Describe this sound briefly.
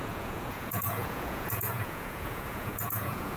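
Computer mouse clicking faintly.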